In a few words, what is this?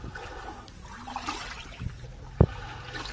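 ocean waves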